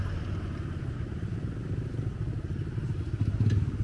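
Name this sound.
motorcycle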